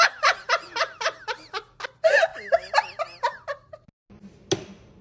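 A person laughing in a quick run of high-pitched giggles, about four a second, stopping about three and a half seconds in, followed by a single sharp click near the end.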